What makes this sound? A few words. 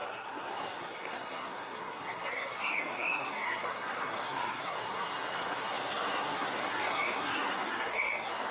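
birds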